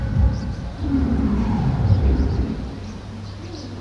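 Wind buffeting the microphone, a loud, uneven low rumble that eases about three seconds in. A drawn-out, falling call sounds faintly in the middle.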